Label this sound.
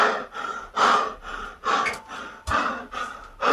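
breathing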